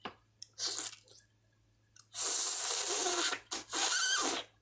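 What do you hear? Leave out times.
Slurping and sucking at a boiled free-range chicken's head to draw out the brain.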